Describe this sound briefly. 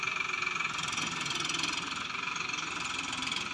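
Tractor diesel engine running steadily.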